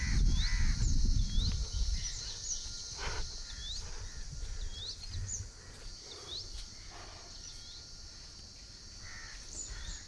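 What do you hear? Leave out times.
Rural outdoor ambience.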